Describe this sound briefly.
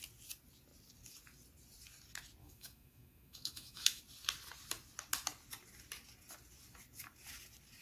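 A sheet of origami paper being folded and creased by hand: scattered short, crisp paper crackles and rustles.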